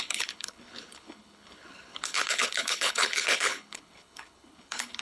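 Small plastic sachet of massage cream being handled and opened: crisp crinkling clicks, with a dense run of them lasting about a second and a half in the middle and a few more near the start and end.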